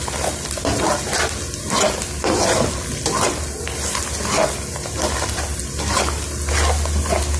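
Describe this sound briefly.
Chili paste sizzling in oil in a wok while a spatula stirs it, scraping against the pan in irregular strokes over a steady high sizzle. The paste is cooked to the point where its oil has separated out.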